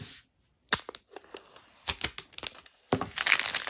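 Clear plastic film being handled: a sharp snap about a second in, scattered crackles, then from about three seconds in a dense, continuous crinkling as the film is crumpled in the hands.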